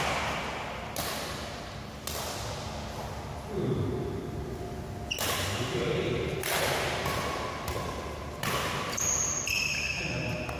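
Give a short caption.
Badminton rackets striking a shuttlecock during a rally.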